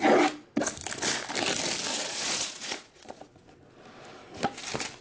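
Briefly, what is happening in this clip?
Plastic shrink wrap being torn off a trading-card box and crumpled.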